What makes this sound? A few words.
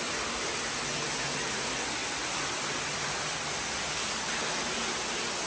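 water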